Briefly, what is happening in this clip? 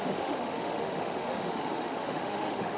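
Shallow river water running steadily over rocks close to the microphone.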